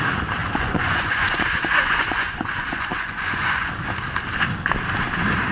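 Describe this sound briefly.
Wind rushing over the microphone of a body-worn action camera at skiing speed, mixed with the hiss and scrape of skis carving on groomed snow.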